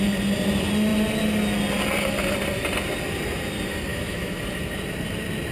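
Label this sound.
quadcopter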